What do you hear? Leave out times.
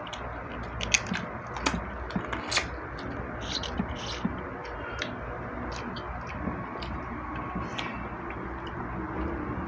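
Crab eaten by hand.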